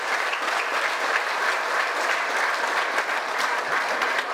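A congregation applauding: many hands clapping steadily together.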